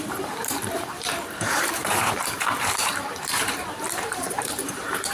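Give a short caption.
Close-miked chewing of deep-fried kochuri, full of short sharp mouth clicks.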